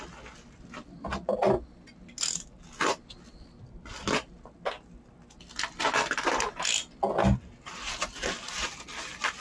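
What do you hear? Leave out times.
Plastic packaging being unwrapped by hand: a plastic mailer bag and bubble wrap rustling and crinkling, with irregular sharp crackles and clicks.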